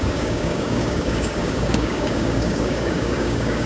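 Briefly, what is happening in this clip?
Steady low outdoor rumble of background noise, with no clear event standing out.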